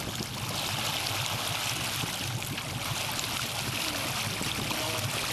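Steady rushing of river water around the boat, with a low rumble of wind on the microphone.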